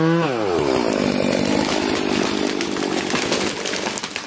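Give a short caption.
Two-stroke chainsaw revving up and down in repeated bursts.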